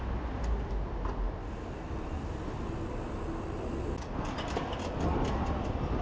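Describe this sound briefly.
Wind rumbling on the camera microphone while a mountain bike rolls over a rough street, with the bike rattling and scattered knocks from bumps.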